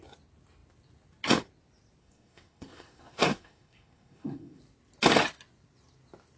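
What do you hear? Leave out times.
Hand digging in stony soil with a hoe and a spade: irregular strikes and scrapes of the metal blade into earth and stones.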